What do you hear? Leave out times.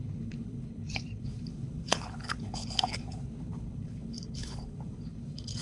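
Hands squeezing and kneading jelly-filled squishy stretch balls, giving irregular squelching crackles and snaps, over a steady low hum.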